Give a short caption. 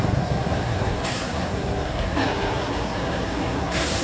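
Street traffic noise: a steady low rumble of passing and idling vehicle engines.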